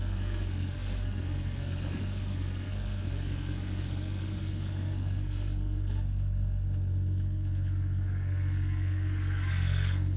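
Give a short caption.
Kubota KX040-4 mini excavator's diesel engine running steadily under a low hum.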